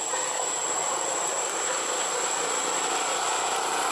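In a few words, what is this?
vehicle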